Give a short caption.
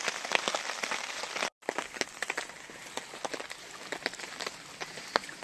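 Heavy rain falling in a downpour, a dense patter of countless drops.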